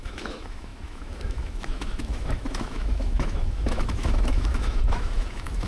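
Mountain bike rattling down a rough dirt singletrack: irregular knocks and clatter from the tyres and bike over rocks and roots. Wind on the microphone adds a low rumble that grows louder from about halfway through.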